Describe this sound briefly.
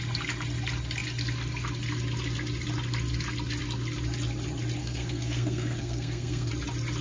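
Steady rush of running water, with a low steady hum underneath and faint ticks scattered through it.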